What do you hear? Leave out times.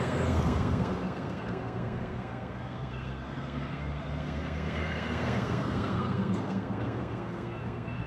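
Railroad crossing warning bells ring steadily while road traffic passes.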